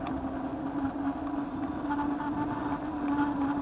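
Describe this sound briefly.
Bicycle riding on pavement, heard through a bike-mounted camera: a steady hum of tyre and road noise.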